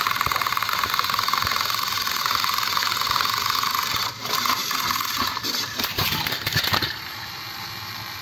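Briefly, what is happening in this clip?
Small battery motors of plastic toy trains whirring steadily.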